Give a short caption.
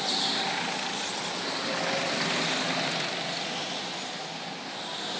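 Small go-kart engines buzzing as several karts lap a large indoor track, the sound swelling and fading as karts come closer and pull away.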